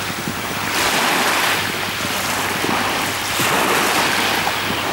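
Small waves washing up the beach, swelling about a second in and again near four seconds, then easing back.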